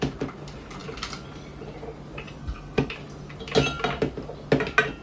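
Scattered light clinks and taps of a metal scoop and utensils against small stainless-steel bowls as they are handled, in small clusters, over a low steady hum.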